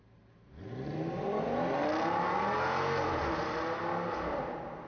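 Audi S8's 5.2-litre V10 idling quietly, then about a second in it is opened up and the car accelerates hard away, the engine note rising, inside a road tunnel. The sound fades near the end as the car pulls off down the tunnel.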